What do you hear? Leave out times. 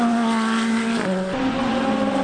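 Twin-turbo V8 race engines of BMW M Hybrid V8 GTP prototypes running at speed on track, a steady engine note that jumps abruptly in pitch a few times.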